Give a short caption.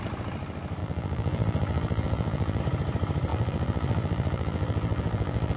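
Engine-driven rice thresher running steadily, its small engine humming while the drum beats the rice and grain and straw rattle through the machine.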